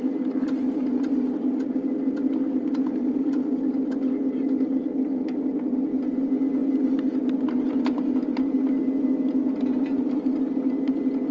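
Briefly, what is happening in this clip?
Ride-on 7½-inch-gauge backyard railroad locomotive running along the track: a loud, steady drone with scattered light clicks.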